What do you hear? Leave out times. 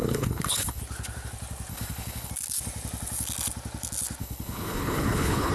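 1998 Honda VFR800's V4 engine running on the move.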